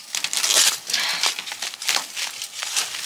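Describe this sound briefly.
Copy paper and duct tape being pulled apart by hand, an irregular crinkling and tearing.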